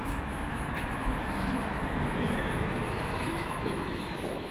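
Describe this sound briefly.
Road traffic.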